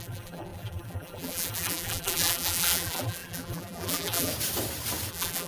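Clear plastic wrapping crinkling and rustling as it is pulled off a new lawn mower, loudest about two and a half seconds in, over a steady low hum.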